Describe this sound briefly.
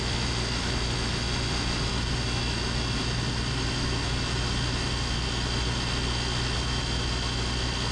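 LDV G10 van's turbocharged petrol engine running on the move, heard from inside the cabin, with a steady high-pitched whistle over the engine and road noise. The owner puts the annoying whistle down to the engine's turbo.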